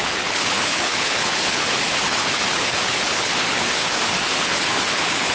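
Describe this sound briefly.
Steady, even rush of a waterfall's falling water, holding at one level throughout.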